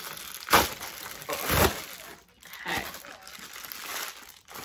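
Plastic Amazon mailer bag crinkling as it is pulled and torn open by hand, with two loud rustling rips, the first just under a second in and the second a second later.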